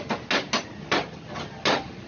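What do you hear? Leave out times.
Hammer striking metal on a motorcycle brake shoe at the bench.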